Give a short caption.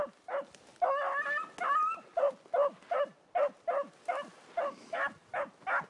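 Beagle baying on a rabbit's track.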